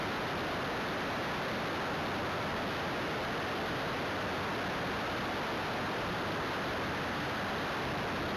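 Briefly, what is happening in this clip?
Steady, loud rush of airflow over a tail-mounted camera on an Evektor Eurostar ultralight in cruise flight, with the engine and propeller noise blended into it.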